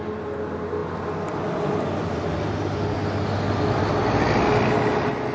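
Highway traffic: a motor vehicle's engine hum and tyre noise, growing steadily louder to a peak about four and a half seconds in.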